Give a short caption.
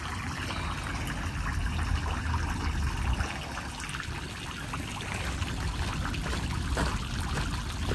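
Small garden fountain: a single jet of water splashing steadily back into its round stone basin.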